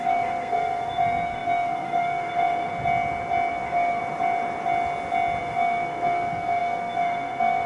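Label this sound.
crossing bell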